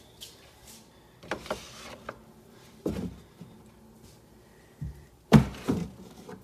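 Handling noises in a small room: a few light knocks and clicks, then a louder thump about five seconds in followed by a smaller one.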